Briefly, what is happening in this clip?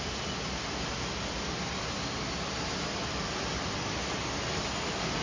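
Heidelberg sheetfed offset printing press running, a steady mechanical rush.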